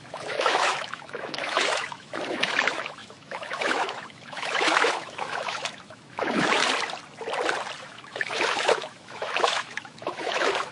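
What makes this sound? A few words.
water splashing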